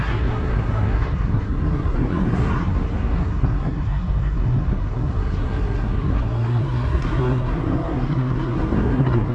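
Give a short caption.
Steady wind and road rumble from a camera riding along a road, with a low, steady hum underneath.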